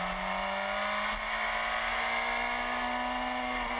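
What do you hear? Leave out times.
Suzuki GSX-R1000 sportbike's inline-four engine pulling hard at track speed, with a steady rush of wind.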